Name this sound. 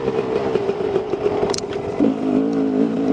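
dirt bike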